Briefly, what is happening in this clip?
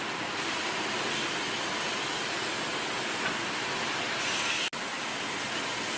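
Steady hissing, rumbling machinery noise of running stationary steam engines.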